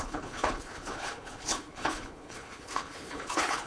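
Small cardboard box being opened by hand: the white card sleeve rubs and scrapes in a string of short, irregular strokes as the item inside is slid out.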